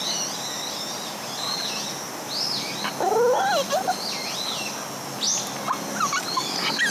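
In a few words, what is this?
cat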